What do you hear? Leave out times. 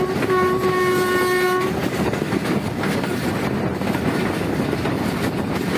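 Passenger train running along the track, heard from the open side of a coach, with steady wheel-on-rail noise.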